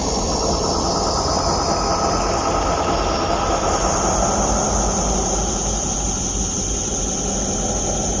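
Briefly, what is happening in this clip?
Dark ambient background drone.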